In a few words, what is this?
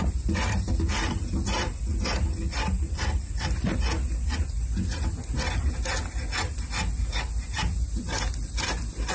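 hand tool on wood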